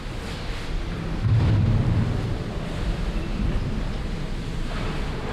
Vilniaus šv. Pranciškaus Asyžiečio parapija, Maironio gatvė, Vilnius, Litauen - Vilnius, church ambience
Inside a small historical church at Vilnius city. The sounds of whispering visitors entering the space through the wooden door and the sounds of cameras taking pictures of the religious objects and paintings.
international city sounds - topographic field recordings and social ambiences
Vilnius, Lithuania